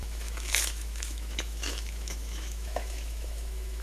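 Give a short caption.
A person biting and chewing fried chicken fingers, toasted bread and crinkle-cut fries.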